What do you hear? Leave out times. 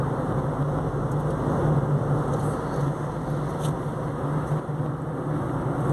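A car driving along a winding road, heard from inside the cabin: steady engine and tyre noise with a low hum, with a few faint ticks.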